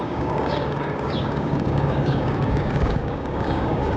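Small plastic wheels of a child's rolling suitcase running steadily over rough concrete pavement.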